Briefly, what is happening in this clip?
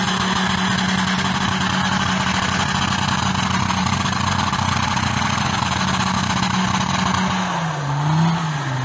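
Land Rover Defender's engine held at steady high revs as it strains to tow a heavy truck on snow.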